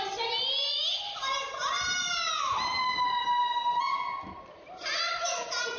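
A high-pitched, childlike character voice speaking over the stage show's loudspeakers, drawing out one syllable for about a second near the middle.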